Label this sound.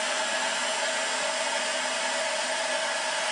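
CNC router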